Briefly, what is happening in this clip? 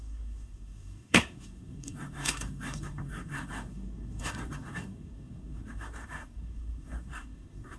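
Faber-Castell pastel pencil scratching across pastel paper in quick strokes, with a dense run of rapid strokes early on. There are a few sharp clicks.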